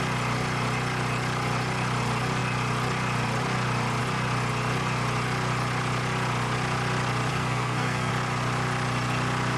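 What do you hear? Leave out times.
Small portable generator's single-cylinder engine running steadily on its freshly cleaned and regasketed carburetor.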